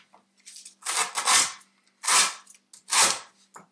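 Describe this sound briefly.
A cleaver chopping a lemongrass stalk on a wooden cutting board.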